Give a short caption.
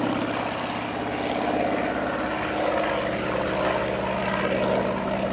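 Douglas AD-5W Skyraider's Wright R-3350 radial engine and propeller droning through a low flypast.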